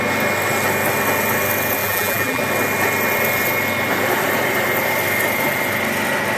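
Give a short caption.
Electric bench belt sanders running, with a linen micarta knife handle held against the abrasive belt and being ground to shape. The machine hum and grinding hiss are steady, shifting in tone a couple of times.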